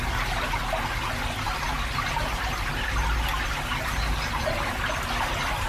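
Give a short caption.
Shallow stream trickling and burbling over rocks between concrete channel walls, with a few brief louder plinks. A low rumble of road traffic from a nearby bridge comes and goes underneath.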